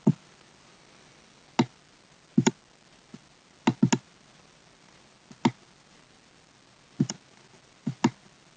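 Computer mouse clicking: about a dozen sharp, irregular clicks, several in quick pairs.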